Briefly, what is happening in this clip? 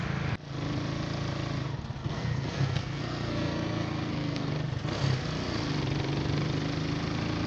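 Small motorcycle engine running while riding along the road, with wind rushing over the microphone; the engine note rises and falls a few times as the throttle changes.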